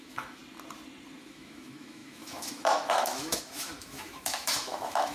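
A hard dog treat clattering on a hardwood floor as a husky puppy paws and pounces at it, with its claws clicking on the boards: a string of sharp knocks and clacks starting about two and a half seconds in.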